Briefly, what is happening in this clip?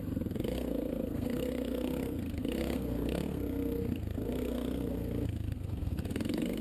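Dirt bike engine heard from on board while riding a rough trail, its pitch rising and falling over and over with the throttle. Clatter and knocks from the bike going over rocks and bumps run through it.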